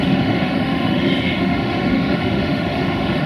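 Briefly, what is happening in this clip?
CFR 060-DA (LDE2100) diesel-electric locomotive, with a Sulzer twelve-cylinder diesel engine, running steadily during shunting as it creeps forward. The drone is low and steady, with no horn blast.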